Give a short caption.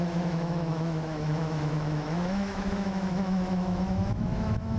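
Model plane's motor and propeller droning close to an onboard camera, with a rushing wind noise.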